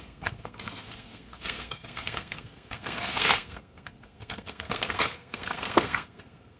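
Sugar bag crinkling and rustling as it is handled and opened, then granulated sugar poured into a bowl on a scale, a hiss that swells and peaks about three and a half seconds in. Quiet throughout.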